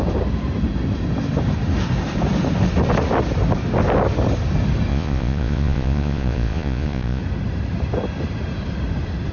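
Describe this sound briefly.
Freight cars of a long mixed freight train rolling past: lumber flatcars, covered hoppers and tank cars. Their wheels give a steady rumble and clickety-clack over the rail joints, broken by a few brief sharper flashes of wheel noise.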